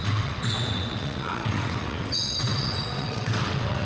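Basketball being bounced on a gym court, with short high sneaker squeaks on the floor, one at the start and several about two and a half seconds in.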